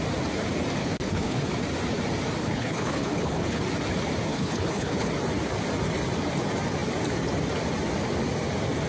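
Steady rushing of a shallow rocky river running over small rapids, with two brief dropouts, about a second in and near the end.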